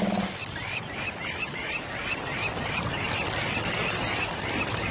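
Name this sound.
lion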